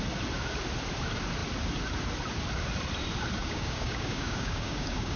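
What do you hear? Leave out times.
Steady background hiss with a few faint ticks.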